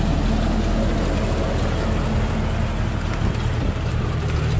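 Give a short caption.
John Deere 5050D's three-cylinder, 2.9-litre naturally aspirated diesel engine running steadily under load in third low gear, driving a rotavator through wet paddy mud.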